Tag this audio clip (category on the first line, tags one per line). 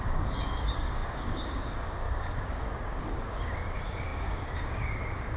Soundscapes > Nature
meadow
soundscape
natural-soundscape
raspberry-pi
field-recording
alice-holt-forest
nature
phenological-recording